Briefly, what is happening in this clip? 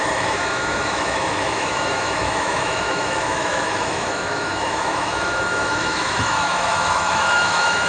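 Handheld hair dryer running steadily: a rush of blown air with a thin, steady whine.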